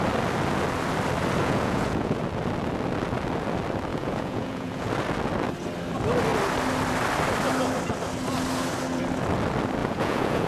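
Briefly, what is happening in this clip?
Motorboat running at speed: a steady engine hum under wind rush and water noise from the hull.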